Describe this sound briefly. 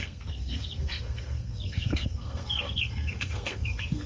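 A brood of young chickens cheeping continuously, many short high chirps overlapping.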